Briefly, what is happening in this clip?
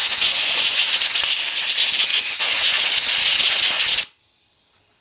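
Pressurized nozzle hissing in blasts while carburetor parts are cleaned: a short blast.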